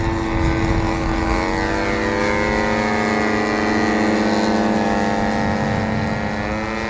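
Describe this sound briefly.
Radio-control Precedent Stampe scale biplane flying overhead.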